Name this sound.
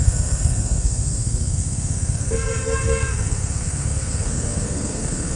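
vehicle horn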